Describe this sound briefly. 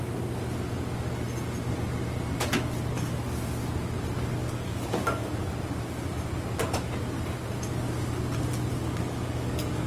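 Steady low hum of running shop equipment, with a few sharp metal clicks and taps from welding rod and steel parts being handled.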